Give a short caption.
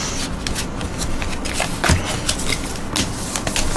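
Foil trading-card pack wrapper being torn open and crinkled in the hands, a dense run of sharp crackles.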